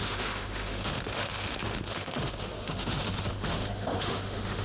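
Plastic chip bag crinkling as tortilla chips are shaken out onto paper, the chips clattering down in several small sharp bursts.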